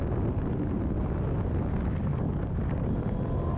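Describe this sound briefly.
Caterham CSR260's Ford Duratec four-cylinder engine running hard on a track lap, heard onboard. Its note climbs several times under acceleration and drops back between, with constant wind rush across the open cockpit.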